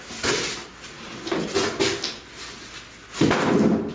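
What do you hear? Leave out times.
A large cardboard box cover scraping and rubbing as it is slid up and lifted off a boxed sheet-metal furnace, with packaging rustling and handled.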